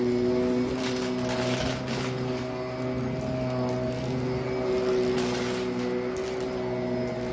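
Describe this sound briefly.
Shark Navigator upright vacuum running over a carpet rug, its motor humming steadily.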